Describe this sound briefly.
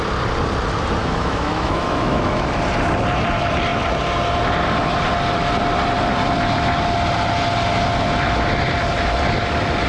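Diesel tractor engine working hard under full throttle as it drags a weight-transfer pulling sled.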